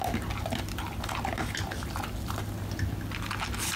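A beagle eating dry kibble from a bowl: faint, irregular crunches of chewing, sparser in the middle.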